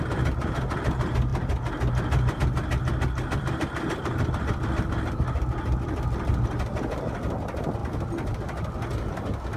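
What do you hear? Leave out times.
Wallis & Steevens steam traction engine running under load while hauling a Lancashire boiler, its motion and gearing clattering with a fast, even beat over a steady low rumble, heard from on the footplate.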